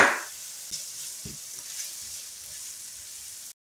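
Diced onion, garlic and chopped serrano chiles frying in hot oil in a nonstick frying pan. A short, loud sizzle at the very start dies down within about half a second to a faint, steady sizzle with a few small pops, which breaks off near the end.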